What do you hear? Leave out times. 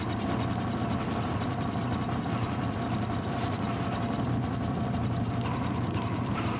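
Rapid, even mechanical clicking over a low steady hum.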